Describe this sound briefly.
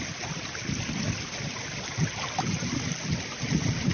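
Fast-flowing shallow river water rushing over pebbles, a steady hiss.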